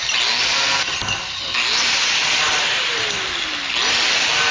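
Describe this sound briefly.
Handheld angle grinder grinding the edges of small drilled steel plates. Its pitch sags repeatedly as it is pressed into the work, with short breaks between passes.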